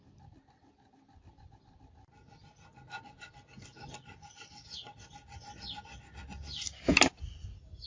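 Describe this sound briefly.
Small hand file rasping in strokes across steel clamped in a bench vise.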